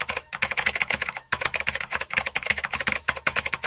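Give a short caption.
Rapid keyboard typing.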